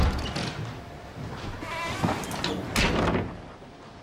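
A door shutting with a heavy thud, then a second knock about three seconds in, with light rustling and movement between.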